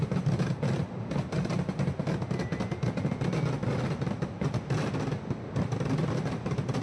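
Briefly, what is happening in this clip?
Kerala vedikkettu fireworks: a dense, unbroken barrage of firecracker bangs going off in rapid succession, loud throughout.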